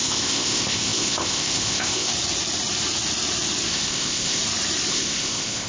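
Cut green beans sizzling in hot oil in a wok, stirred with a wooden spatula that taps the pan now and then. A sharper clack comes near the end.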